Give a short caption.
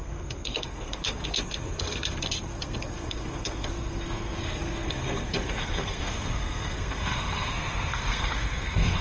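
Metal parts inside an opened Sargent mortise lock body clicking and ticking as they are worked by hand.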